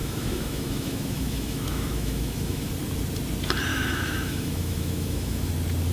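Steady low background rumble of room noise, with two soft, brief rustles about one and a half and three and a half seconds in as fingers twist and wrap rabbit-foot dubbing onto the tying thread.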